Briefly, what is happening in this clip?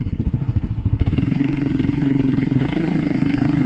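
Quad (ATV) engine running hard under the rider's throttle, revving up and easing off several times as it is ridden over a dirt track into mud.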